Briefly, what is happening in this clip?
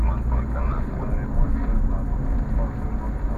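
Steady low engine and road rumble heard from inside a car cabin while driving.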